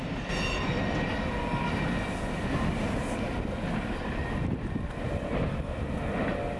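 CSX double-stack intermodal freight train rolling past, a steady rumble of wheels on rail with thin high ringing tones, strongest about half a second in.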